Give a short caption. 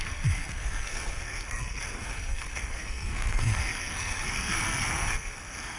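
Paddle strokes and water splashing and lapping around a stand-up paddleboard.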